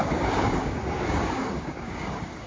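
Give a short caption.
Transperth electric passenger train passing close by.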